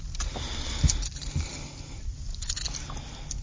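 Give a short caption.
Water splashing and sloshing as a hooked two-foot shark thrashes while being grabbed for unhooking.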